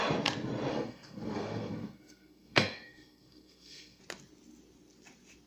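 Kitchenware being handled on a countertop as ice cream is set out for serving: a rustling, scraping noise for about two seconds, then a sharp knock near the middle and a smaller one about a second and a half later.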